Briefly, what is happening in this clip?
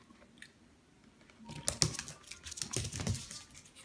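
Chewing of crunchy food: scattered sharp crunches and clicks.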